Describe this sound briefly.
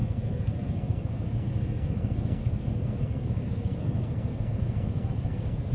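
Steady low engine rumble that stays even throughout, with no knocks or impacts.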